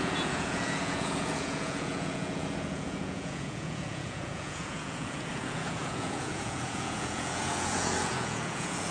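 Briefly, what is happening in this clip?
Jet airliner engines at takeoff power as a Boeing 737 lifts off and climbs away, a steady rushing noise that slowly fades. After a brief dropout, an Airbus A320 on final approach grows louder.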